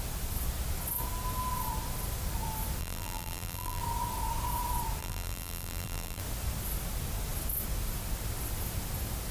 Full moon rise on this quiet english town. Its midsummer and quite hot. You can here the owls echoing through the landscape.
10 August 2022, 23:50